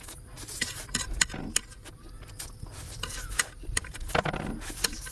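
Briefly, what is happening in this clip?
Close-miked eating of instant noodles: noodles slurped up in several strong sucks, between them chewing and many sharp mouth and chopstick clicks.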